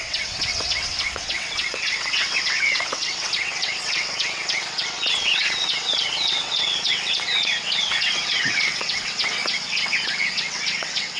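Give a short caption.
Many birds chirping, a dense run of short falling notes, over a steady high insect trill.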